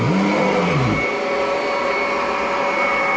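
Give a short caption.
Kirby Avalir upright vacuum running while being pushed over carpet: a steady high motor whine.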